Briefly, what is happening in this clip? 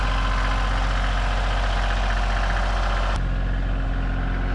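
Kioti CK2610 compact tractor's three-cylinder diesel engine running steadily under light load while the loader grapple lifts and carries a log.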